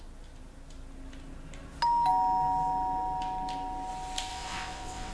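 A two-note ding-dong doorbell chime about one and a half seconds in, a higher note then a lower one, ringing on and fading slowly. Faint light clicks come before it.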